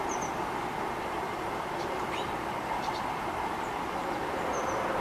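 Steady hum of distant traffic, with a few faint, high chirps of small birds scattered through it.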